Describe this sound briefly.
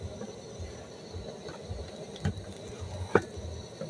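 Wooden cooking stick stirring and mashing stiff ugali dough in an aluminium pot.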